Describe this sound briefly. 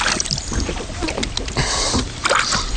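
Water sloshing and splashing against the side of a fishing boat, with scattered light knocks on the hull and deck.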